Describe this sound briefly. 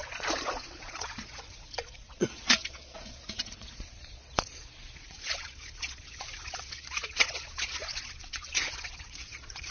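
Hands sloshing and splashing through shallow muddy water in a gathered fishing net, with water trickling and dribbling, as fish are picked out by hand. Irregular sharp splashes and clicks.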